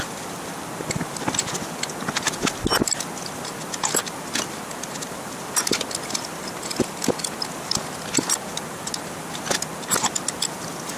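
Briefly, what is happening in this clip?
Scattered metal clinks and clicks of hand tools on the bearing caps and bolts of a Jaguar 2.4-litre XK6 engine's bottom end.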